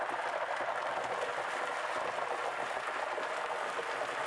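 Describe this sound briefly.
Hot oil in an electric deep fryer sizzling and crackling steadily and densely as water from a melting ice cube boils off in it.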